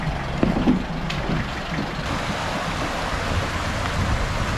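Toyota pickup's engine running at low speed as it crawls through a shallow, rocky river, over the steady rush of the stream's water.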